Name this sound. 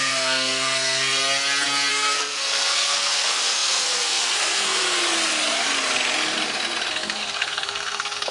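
angle grinder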